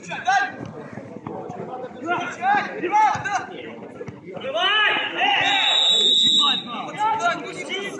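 Footballers shouting during play, then a referee's whistle blown once about five and a half seconds in, a steady high blast of about a second and a half that stops play for a foul.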